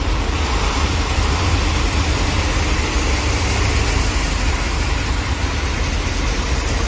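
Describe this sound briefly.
Steady low rumble of a moving vehicle's engine and road noise, with an even hiss over it.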